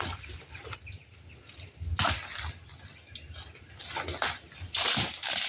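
Rustling of leaves and undergrowth and snapping twigs as someone moves through a bamboo thicket, with a single sharp crack about two seconds in and a longer brushing rustle about five seconds in.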